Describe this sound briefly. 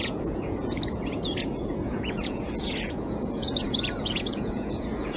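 European robin singing: short, thin, high warbling phrases, one after another with brief pauses, over a steady low background rumble.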